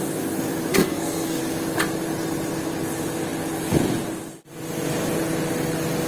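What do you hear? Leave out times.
Steady hum of an electric carpet-washing machine, under the wet swish of a long-handled brush scrubbing a foam-soaked rug.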